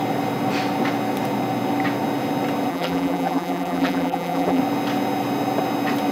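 Low steady room hum with a faint tick about once a second.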